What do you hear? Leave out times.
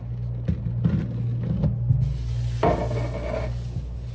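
Cleaning powder being rubbed and worked into a sponge: irregular scrubbing and rasping over a steady low hum.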